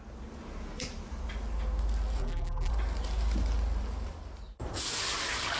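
A steady low rumble with a single click about half a second in, then, about four and a half seconds in, a sudden loud rush of water poured into a large metal wok.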